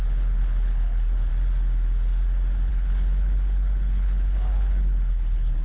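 Truck's engine running at low speed, heard from inside the cab as a heavy, steady low rumble while the truck creeps across the ferry's vehicle deck.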